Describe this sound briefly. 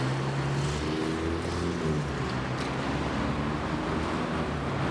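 Steady city road traffic.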